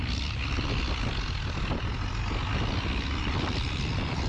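Tractor engine working hard under load in a tractor pull, a steady loud rumble with a broad roar that swells up about a fifth of a second in and holds.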